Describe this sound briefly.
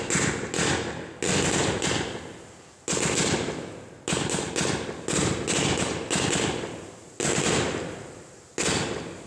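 Category F2 consumer fireworks going off.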